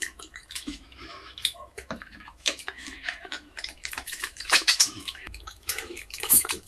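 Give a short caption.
Close-miked chewing of fish eaten by hand: wet, irregular smacking and clicking of lips and mouth, with some crunching.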